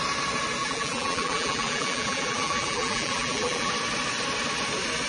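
Stainless-steel soybean dehulling machine for tempeh running steadily: a constant mechanical noise with a steady whine on top.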